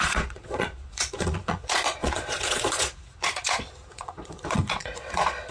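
Clear plastic stamp packets crinkling and tapping as they are handled and set down on a cutting mat: a run of irregular light clicks and short rustles, briefly quieter midway.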